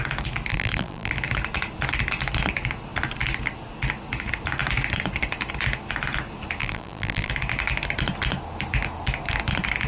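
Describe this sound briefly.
Continuous two-handed typing on a Royal Kludge R75 mechanical keyboard fitted with lubed RK Brown tactile switches: a dense stream of keystroke clacks, with a few short lulls.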